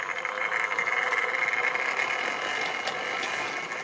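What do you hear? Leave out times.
Model railway locomotive's electric motor whining and its wheels clicking along the track as the train runs.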